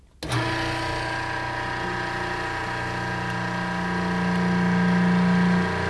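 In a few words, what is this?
hydraulic machine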